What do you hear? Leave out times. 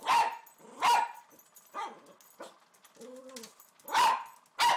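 Toy fox terrier barking at a Hexbug Nano.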